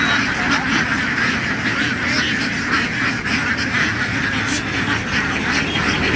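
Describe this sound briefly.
A large flock of laying ducks crowded into a wire holding pen, many birds quacking at once in a continuous, even chorus.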